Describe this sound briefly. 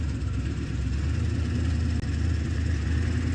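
Sport modified race car engine running steadily with a low, even drone.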